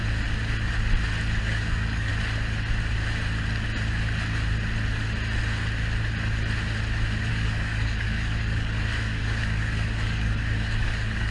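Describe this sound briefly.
Tender boat running at steady speed: its engine drones evenly under a constant rush and splash of water along the hull.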